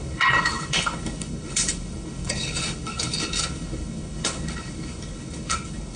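A metal fire shovel scraping and clinking on a brick hearth as it scoops glowing embers, with scattered sharp metallic knocks, the loudest ringing briefly about half a second in.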